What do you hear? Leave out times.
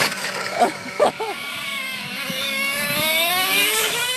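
Traxxas Revo's two-stroke nitro engine revving, its high-pitched whine rising and falling over and over as the truck is throttled.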